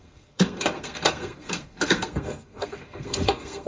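Small screws handled and a screwdriver turning a screw into the sheet-metal panel of a toaster: irregular light clicks and scrapes, starting about half a second in.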